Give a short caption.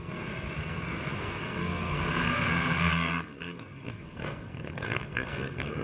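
A field of racing ATV engines revving.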